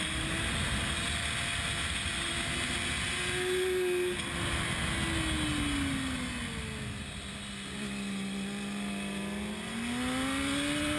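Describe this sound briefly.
Sport motorcycle engine running hard under wind rush at speed.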